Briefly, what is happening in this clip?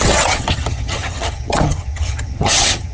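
Pages of a hardcover book being turned by hand: paper rustling and sliding, with sharp flaps and taps as pages fall.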